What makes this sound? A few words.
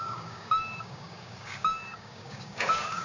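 tone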